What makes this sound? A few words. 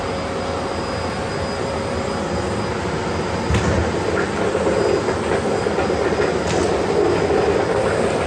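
vacuum cleaner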